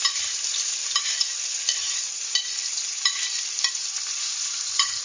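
Chopped onion sizzling in hot oil with cumin and mustard seeds in a stainless steel pan, a steady frying hiss. Scattered sharp clicks of a metal spoon as the onion is scraped off a plate and stirred in the pan.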